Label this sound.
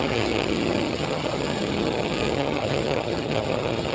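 race car engine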